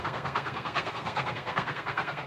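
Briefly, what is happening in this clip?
SECR O1 0-6-0 steam locomotive No. 65 and its coaches running past and away, wheels clattering on the rail joints. The sound fades slowly.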